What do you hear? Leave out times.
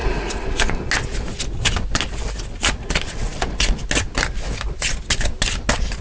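A deck of tarot cards being shuffled by hand: a soft rustle.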